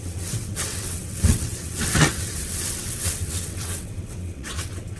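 A few light knocks and rustles from someone handling things in a kitchen, over a steady low hum.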